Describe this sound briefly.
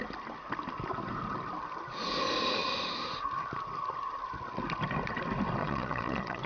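Scuba diver breathing through a regulator, heard underwater.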